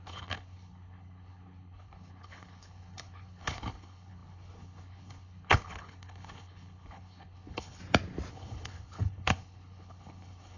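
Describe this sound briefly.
Plastic DVD keep case being handled and opened: scattered sharp clicks and snaps.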